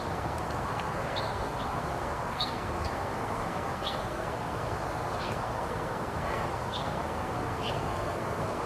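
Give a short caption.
Small birds chirping outdoors.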